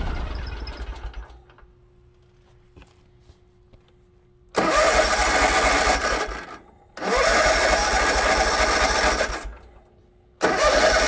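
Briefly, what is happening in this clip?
Kubota Z122R mower engine cranked by its starter in three short bursts.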